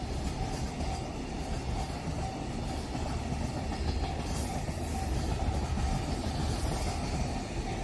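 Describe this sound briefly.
JR Freight EF66 electric locomotive, No. EF66-125, hauling a long train of container wagons past a level crossing.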